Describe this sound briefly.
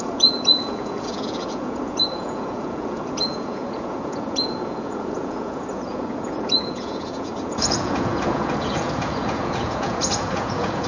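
Great tit calling.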